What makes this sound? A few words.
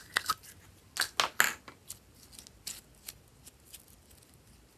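slime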